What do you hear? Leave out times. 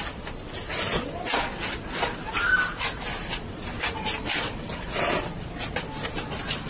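Close-up eating sounds: irregular wet mouth smacks and chewing as rice and vegetables are eaten by hand, with fingers working the rice on a steel plate.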